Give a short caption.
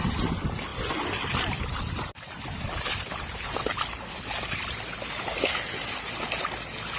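Pond water splashing, sloshing and trickling in irregular bursts as people wade and work in it catching fish.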